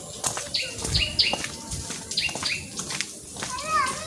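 A bird calling: about five short, sharp chirps that each sweep down in pitch, coming singly and in quick pairs.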